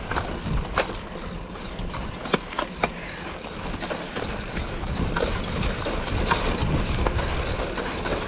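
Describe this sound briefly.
Mountain bike rolling over a rough dirt trail, with the tyres crunching and the bike clattering and rattling over rocks.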